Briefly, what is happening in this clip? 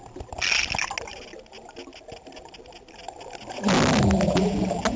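Scuba diver breathing through a regulator underwater.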